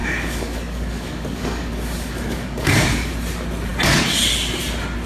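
Two punches smack into focus mitts about a second apart, over a steady low hum.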